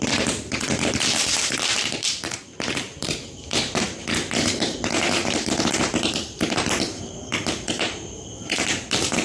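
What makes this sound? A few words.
fireworks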